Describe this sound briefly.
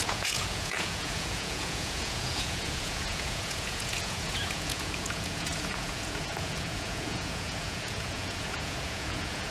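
Steady hiss of a propane burner under a stockpot of boiling water.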